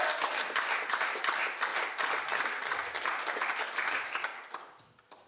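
A congregation applauding, many hands clapping densely, then dying away about four and a half seconds in.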